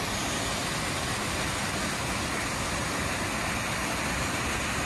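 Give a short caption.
Whitewater of a mountain creek rushing over rock ledges, a loud, steady, unbroken rush.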